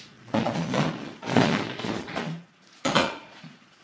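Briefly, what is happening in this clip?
Handling clatter of workshop gear as the oil drain bucket is fetched: scattered knocks and clicks.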